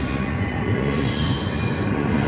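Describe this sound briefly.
Double-stack intermodal freight train's well cars rolling past: a steady rumble of steel wheels on rail, with faint thin squealing tones from the wheels over it.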